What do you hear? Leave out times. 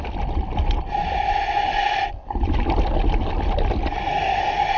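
An underwater diver breathing on a regulator.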